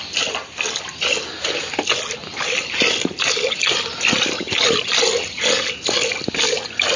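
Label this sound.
milking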